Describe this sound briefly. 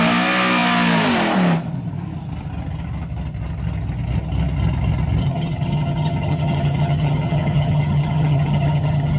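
Nitrous Chevy Silverado drag truck's engine idling with a steady low rumble.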